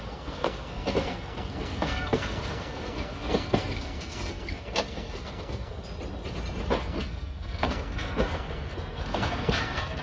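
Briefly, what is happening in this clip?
Passenger coaches rolling slowly past at track level, their wheels and running gear clacking and knocking unevenly over the rail joints.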